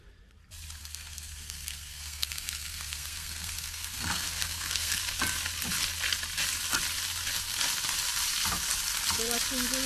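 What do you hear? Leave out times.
Sliced meat frying in a pan on a gas stove, a steady sizzle with fork scrapes and taps as it is stirred.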